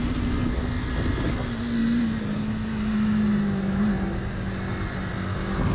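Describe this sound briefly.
Motorcycle engine running under way.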